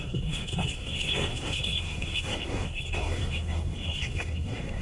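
A pair of bullocks pulling a tined seed drill through soft tilled soil, with soft scuffs and clicks of hooves and tines, over a steady high chirring.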